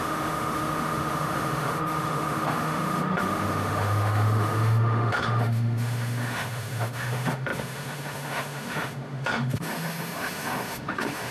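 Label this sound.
machine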